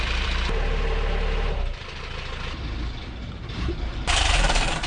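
Brand-new Yanmar 4JH5E four-cylinder marine diesel running at idle in the boat's engine compartment on its first run. The sound drops about two seconds in and comes back much louder near the end.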